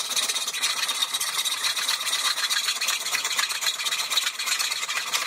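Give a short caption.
Hand file rasping over the metal head of an old hammer held in a vise, in steady back-and-forth strokes that stop briefly a few times.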